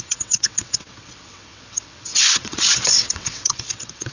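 Typing on a computer keyboard: a quick run of key clicks, then a pause, then scattered keystrokes. There is a short hiss about two and a half seconds in.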